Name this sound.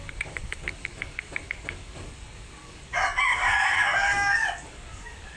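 rooster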